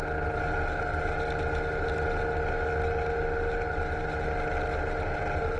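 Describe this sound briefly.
BMW K1600 GTL motorcycle's inline-six engine cruising at a steady speed: an even drone over heavy wind rumble on the microphone.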